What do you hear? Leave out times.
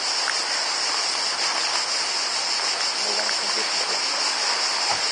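A steady, high-pitched chorus of cicadas shrilling in the trees.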